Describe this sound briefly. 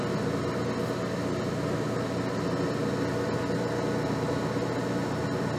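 Metal lathe running with a steady machine hum.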